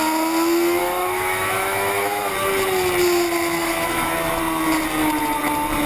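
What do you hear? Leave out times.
600 cc racing motorcycle engine at full race pace, its revs climbing and falling as it accelerates and slows through the corners.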